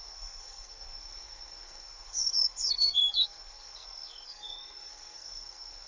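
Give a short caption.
Eastern meadowlark singing.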